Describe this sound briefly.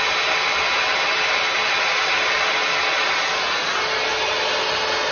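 Babyliss hot air styling brush blowing steadily, a constant rushing hiss of its fan and airflow through the hair.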